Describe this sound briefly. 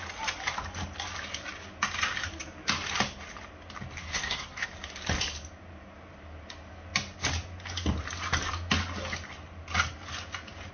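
Hard crab and prawn shells clattering against a metal pan and a metal spatula as the cooked seafood is stirred and turned: a rapid, irregular run of clicks and knocks over a steady low hum.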